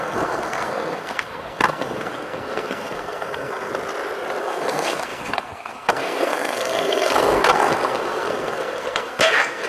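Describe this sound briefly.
Skateboard wheels rolling on smooth concrete, the roll rising and falling with speed, broken again and again by sharp wooden clacks of the board popping off and landing tricks.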